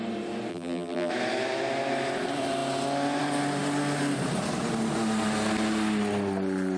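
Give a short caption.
Rally car engines running hard on a gravel stage, revving up and dropping back through gear changes as the cars pass, across several edited shots.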